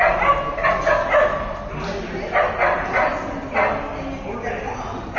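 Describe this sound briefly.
A dog barking in repeated bursts of several quick barks, with short pauses between the bursts.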